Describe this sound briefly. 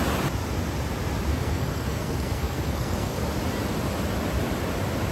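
Waterfall rushing over rocks.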